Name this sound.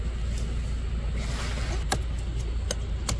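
knocking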